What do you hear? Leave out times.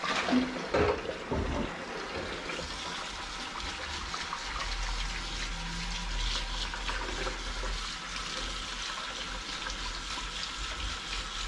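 Kitchen tap running steadily into a sink while dishes are washed by hand under the stream, with a few clinks and knocks of dishes.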